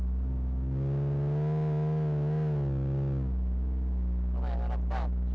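4x4 engine revving while pulling through dune sand: the engine note climbs about a second in, holds, and drops back after about three seconds, over a steady low drone.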